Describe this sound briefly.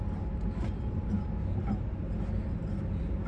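Steady low drone of a cargo ship's engine-room ventilation blowers, which run continuously, with a few sharp metal knocks and clanks as a garbage compactor is opened.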